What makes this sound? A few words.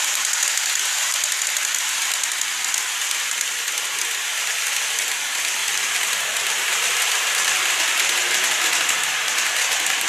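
model train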